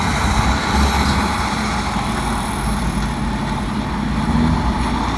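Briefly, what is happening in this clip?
Diesel engines of a Komatsu D65PX crawler dozer and articulated dump trucks working on an earthmoving site, heard as a steady rumble.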